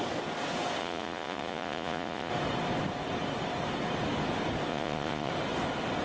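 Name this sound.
machinery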